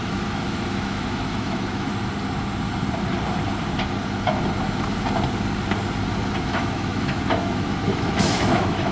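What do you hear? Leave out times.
Heavy diesel dump truck engine running.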